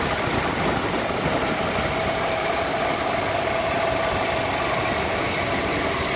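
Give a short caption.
A 2015 Nissan X-Trail's four-cylinder engine idling steadily, heard as an even mechanical hum.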